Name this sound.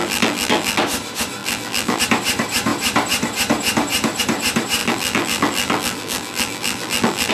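power hammer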